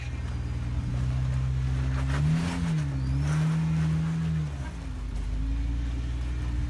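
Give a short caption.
Jeep Wrangler Rubicon's engine running at low speed while crawling over rock.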